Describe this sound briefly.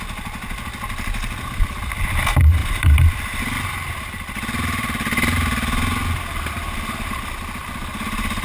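KTM four-stroke single-cylinder enduro motorcycle engine running steadily on a muddy woodland trail ride.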